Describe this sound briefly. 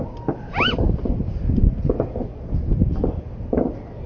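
Distant New Year fireworks: scattered faint pops and crackles.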